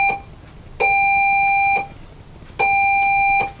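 Morse code sent on a hand key through a practice oscillator: long steady beeps keyed as dashes. One dash ends just after the start, then two more follow, each nearly a second long with pauses of about the same length between them.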